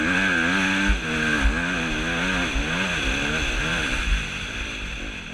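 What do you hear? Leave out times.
Yamaha YZ250F's single-cylinder four-stroke engine revving up and down again and again as the motocross bike is ridden hard.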